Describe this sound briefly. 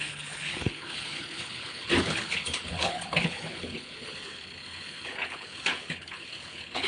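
Scattered clicks and light knocks as a wooden kitchen wall cabinet door is opened and handled.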